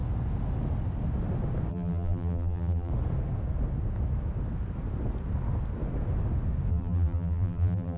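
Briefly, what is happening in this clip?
Wind buffeting the microphone outdoors: a steady, loud low rumble with no distinct events.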